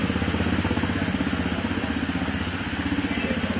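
A small engine idling, a rapid, even chugging, over a steady hiss.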